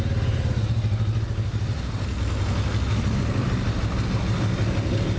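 Motorcycle engine running steadily at low revs, a loud low rumble with a fast even pulse.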